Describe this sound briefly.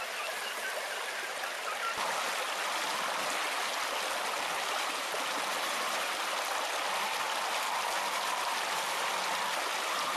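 Shallow rocky stream rushing and splashing over stones.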